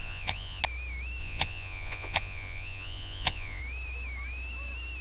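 Computer mouse clicking six times at uneven intervals, over a steady low electrical hum and a faint, wavering high-pitched whine.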